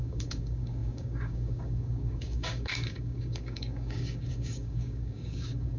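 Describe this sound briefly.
Small clicks and scrapes of a Streamlight TLR-7A weapon light being handled and slid onto the accessory rail of a SCCY CPX-1 pistol.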